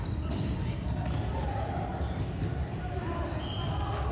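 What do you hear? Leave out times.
Volleyball game sounds in a large echoing gym: repeated sharp ball hits and bounces on the hardwood court, with players' voices calling out during play.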